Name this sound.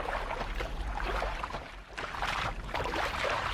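hoe in mud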